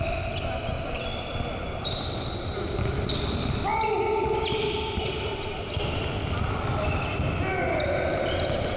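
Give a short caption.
Basketball dribbled and bouncing on a hardwood gym floor, a run of short knocks all through, with indistinct voices of players in the gym.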